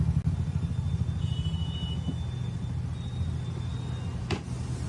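Road traffic: a motor vehicle's engine rumbling close by, heavier for the first couple of seconds and then easing, with one sharp click about four and a half seconds in.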